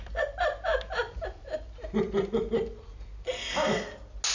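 People laughing in short rhythmic bursts, a higher voice first and then a deeper one, ending in a breathy rush and a single sharp crack near the end.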